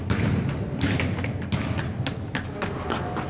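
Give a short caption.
Running footsteps: irregular thumps and slaps of shoes striking a hard indoor running-track floor.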